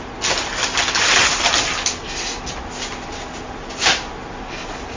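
Kraft paper mailer rustling and crinkling as a boxed spot welder is slid out of it, then a single short tap about four seconds in as the box is set down on a silicone mat.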